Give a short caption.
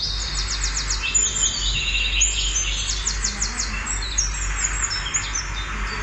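Small birds chirping and trilling in quick overlapping phrases throughout, over a steady low hum.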